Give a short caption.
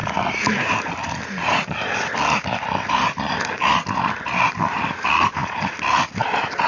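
Pit bull growling while gripping and tugging a wooden stick in its jaws, with many short clicks and scrapes mixed in.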